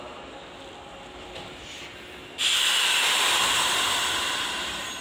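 A sudden loud hiss of compressed air from a Nishitetsu electric commuter train, about two and a half seconds in, fading slowly afterwards: the air brakes being released as the train starts to pull out.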